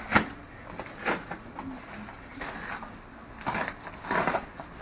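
A padded paper mailer envelope being torn open by hand: several short rips and crinkles, the first the loudest.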